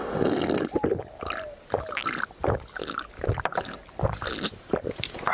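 A man drinking from a can in long gulps, with repeated swallowing and wet clicking sounds at irregular intervals.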